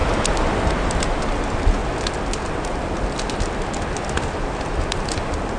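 Open wood fire crackling, with scattered sharp pops, over a low, steady rumble of winter wind.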